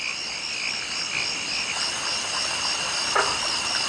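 Night insects chirring steadily in a pulsing chorus, with one short, loud call about three seconds in from a courting male spiny-chested frog (stone frog, Quasipaa spinosa), the call the male uses to attract females.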